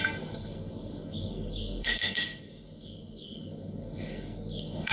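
Metal spoon clinking against a glass loaf dish while skimming foam off flan mixture: short ringing taps, once near the start, three quick ones about one and a half seconds in, and a pair near the end.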